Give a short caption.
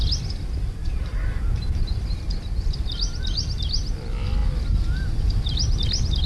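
Small birds chirping in repeated bursts of quick, high notes.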